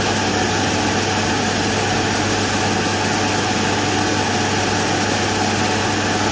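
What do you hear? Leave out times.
Hot-air rework gun blowing steadily while preheating a circuit board and chip, a constant rushing hiss over a low hum.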